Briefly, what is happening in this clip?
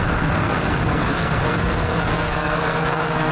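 Multicopter's electric motors and propellers whirring steadily, heard through the camera mounted on the craft, under a constant rushing hiss.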